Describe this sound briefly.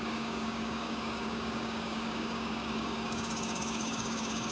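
Cincinnati tool and cutter grinder running, its wheel circle grinding the outside of a carbide-free high-speed endmill to turn it into a reamer: a steady motor hum under a continuous grinding hiss.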